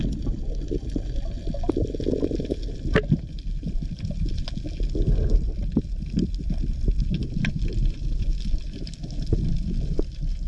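Water sound recorded underwater by a dive camera: a steady, muffled low rushing with scattered small clicks.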